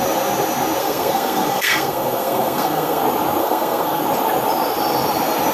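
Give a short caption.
Electric cold-forging roller machine running steadily, its cam-shaped rollers pressing and flattening the red-hot end of a steel bar.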